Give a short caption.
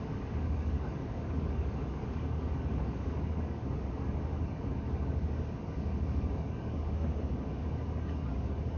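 A steady low engine drone with a constant noisy rush above it, unchanging throughout.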